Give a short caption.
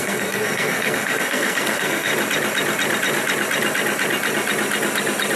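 CJ-type high-speed napkin-folding machine running.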